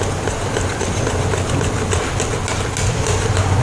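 Wire whisk beating jalebi batter in a glass bowl, the wires ticking quickly and irregularly against the glass, faint, over a steady low hum.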